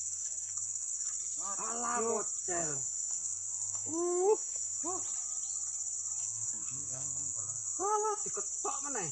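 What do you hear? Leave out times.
Steady high-pitched drone of insects in the surrounding forest.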